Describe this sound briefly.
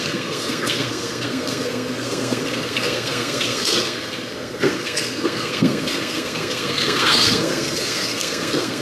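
Courtroom bustle: rustling, shuffling and scattered knocks and clicks of people moving about and standing up.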